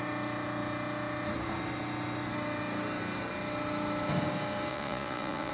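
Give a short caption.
Steady machine hum with a constant whine from a 4-roll hydraulic plate roll's hydraulic power unit running.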